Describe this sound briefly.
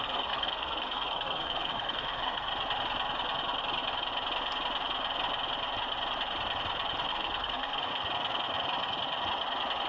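OO scale model train running along the track, heard from a camera wagon riding in the train.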